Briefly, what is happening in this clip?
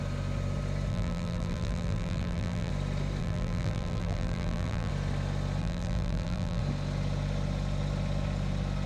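Kubota BX25 compact tractor's three-cylinder diesel engine running steadily while the front loader works.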